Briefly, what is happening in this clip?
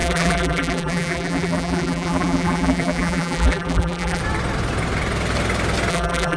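Isuzu Elf's 4JG2 diesel engine idling steadily, with a couple of brief clicks along the way.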